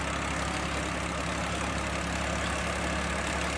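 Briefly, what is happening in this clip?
The 1982 John Deere 300B backhoe's three-cylinder gas engine runs steadily while the backhoe boom and bucket are worked.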